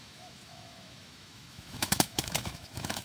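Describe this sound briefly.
Spotted doves.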